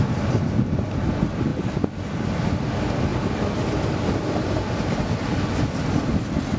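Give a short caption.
Freight train of autorack cars rolling past: a steady, loud rumble of steel wheels on rail with clickety-clack over the rail joints.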